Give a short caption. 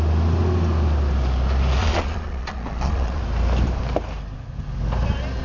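Jeep engines running at low revs as the Jeeps crawl over rocks, a deep rumble that rises and falls in steps, with scattered knocks.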